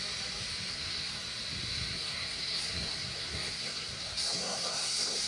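Steady high-pitched whine and hiss of aircraft turbine engines running, the hiss stepping up louder a little before the end, with faint voices underneath.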